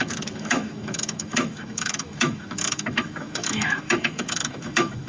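Socket ratchet wrench clicking in short, irregular bursts as it is swung back and forth, backing out a screw on the fuel filter's protective bracket.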